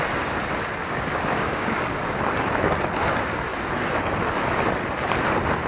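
Plastic tarp being dragged and handled over leaf litter: a continuous rustling, scraping noise that holds at a steady level.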